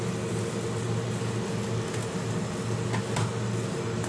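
A spatula stirs and tosses pancit bihon rice noodles in a metal pan over a steady hum and hiss. Near the end the spatula strikes the pan in one sharp click.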